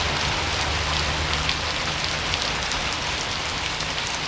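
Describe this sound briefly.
Heavy rain falling steadily on the road and surroundings, a constant hiss of rain on wet ground.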